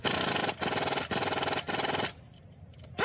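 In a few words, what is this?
power ratchet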